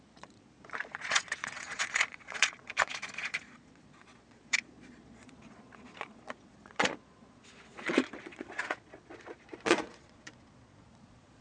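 Ceramic wire-wound power resistors with wire leads clinking and rattling against each other in a plastic box as they are rummaged through. A dense spell of clatter comes about half a second in, then shorter bursts of clinks a few seconds apart.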